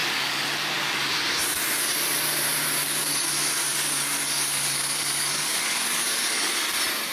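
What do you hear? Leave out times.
Shark upright vacuum cleaner running steadily as it is pushed over carpet.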